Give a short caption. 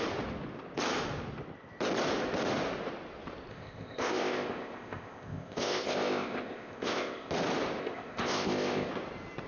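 Consumer aerial firework battery (cake) firing shot after shot, with shells bursting overhead.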